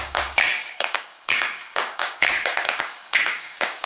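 A run of about fifteen sharp hand claps in a quick, uneven rhythm, the percussion of a produced news-intro sting. A low tone dies away in the first half second.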